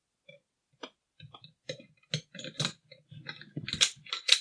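Small metal rifle parts clicking and knocking as the gas-piston assembly of a Caracal CAR816 A2 is handled and fitted back together: scattered single clicks at first, then a quicker run of sharper clicks about four seconds in.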